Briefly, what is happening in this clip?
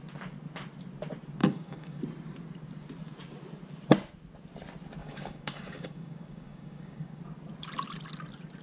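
Scattered sharp clicks and knocks from handling a plastic Coca-Cola bottle.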